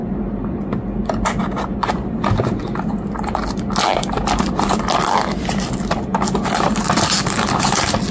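A small cardboard model-car box being handled and opened by hand: crinkling and tearing of card with scattered clicks, in bursts, the loudest about halfway through and again near the end.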